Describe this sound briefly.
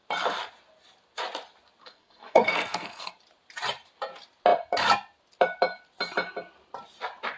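Steel bricklaying trowels scraping and slapping mortar and tapping hollow clay bricks into place. It is a quick, uneven run of scrapes and clinks, some strikes ringing briefly.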